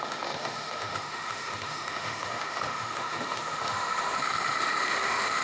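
Heljan OO gauge Class 17 model diesel locomotive running on the track: a steady whine from its motor and gears, with faint irregular clicks from the wheels on the rails. The whine grows louder and higher-toned about four and a half seconds in.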